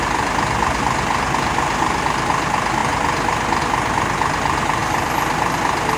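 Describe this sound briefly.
Scania crane truck's engine running steadily to drive its truck-mounted hydraulic crane as the boom lifts a forklift.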